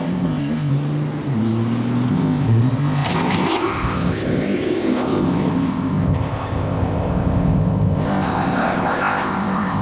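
Two diesel pickup trucks, a Cummins-powered Dodge Ram and a Ford F-350, launching side by side at full throttle in a quarter-mile drag race. Their engines rev up through the gears, the pitch climbing and dropping back at each shift, with a thin high whistle rising and falling above the engine sound.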